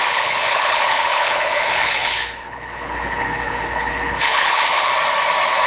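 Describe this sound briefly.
Small bench belt grinder running with a steady hum while a Damascus steel knife blade is pressed to the belt to grind its flats. Loud hiss of steel on the abrasive belt in three passes.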